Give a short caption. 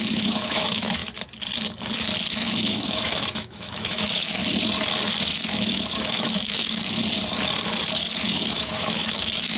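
Steady engine-like whirring, breaking off briefly a few times.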